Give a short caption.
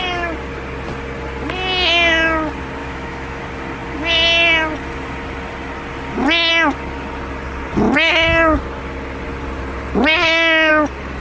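Orange-and-white domestic cat meowing insistently.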